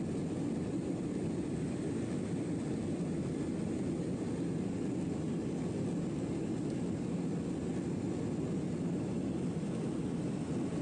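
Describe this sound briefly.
Steady, even cabin noise inside a jet airliner climbing after takeoff: the engines at climb thrust, heavy in the low end, with a faint steady high whine above it.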